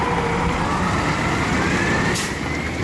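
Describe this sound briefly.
Heavy diesel trucks passing at close range: a white Kenworth truck.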